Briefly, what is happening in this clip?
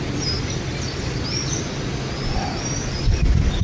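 Small birds chirping and warbling in short, high-pitched phrases over quiet outdoor background noise.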